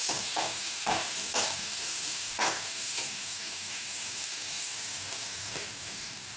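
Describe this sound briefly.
Food sizzling in a frying pan as a steady hiss, with several sharp clicks and knocks of utensils being handled.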